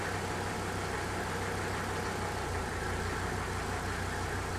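A 1985 Mercedes-Benz 300 turbo diesel's five-cylinder engine idling steadily just after a cold start. It keeps running instead of quitting, the cold-start stall that the owner thinks a rebuilt fuel lift pump has fixed.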